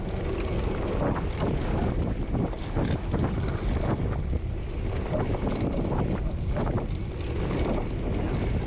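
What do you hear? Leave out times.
Electric mountain bike riding over a rough dirt trail: tyres rumbling on the ground, with a steady rapid clatter of the frame and chain rattling over bumps.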